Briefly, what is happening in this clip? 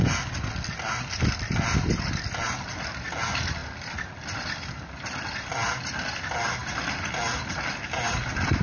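Replica of the 1815 "Steam Elephant" steam locomotive puffing as it draws slowly closer, a steady rhythm of exhaust beats.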